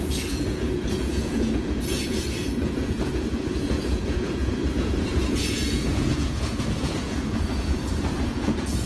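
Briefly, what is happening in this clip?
Freight cars of a limestone train rolling past close by: a steady low rumble of steel wheels on rail, broken several times by short, high-pitched wheel squeals.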